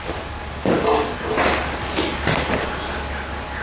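A few faint knocks and light clatters, about five in two seconds, from the aluminum and wood hexacopter frame being set down and handled.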